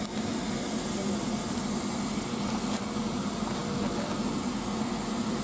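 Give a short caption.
Steam locomotive 44871, an LMS Stanier Class 5 'Black Five' 4-6-0, standing with steam blowing off from its boiler: a steady, unbroken hiss, the sign of the safety valves lifting at full boiler pressure.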